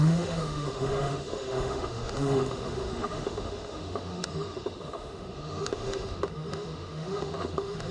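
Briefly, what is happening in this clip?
Off-road Segway's electric drive motors and gearboxes whining as it rolls along a rough dirt track, the whine rising and falling slightly with speed over a low rumble from the ground.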